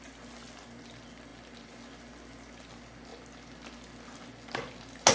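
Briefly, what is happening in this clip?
Mutton in its yogurt marinade cooking in a pot.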